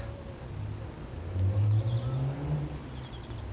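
A low engine hum that grows louder and rises in pitch in the middle, with faint outdoor background.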